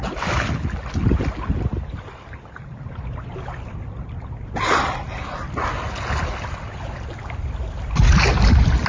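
Wind buffeting a phone's microphone over water moving around a small boat. About four seconds in, a short rushing whoosh as dolphins surface beside the boat. The low rumble grows louder near the end.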